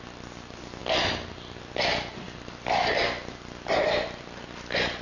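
A girl coughing five times, about once a second, each cough short and sharp.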